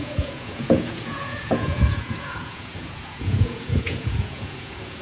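Kitchen knife scoring a raw chicken drumstick down to the bone: faint wet slicing with a few soft, scattered knocks.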